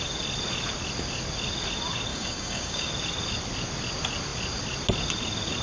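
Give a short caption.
Night insect chorus, crickets chirping steadily in high pulsing trills.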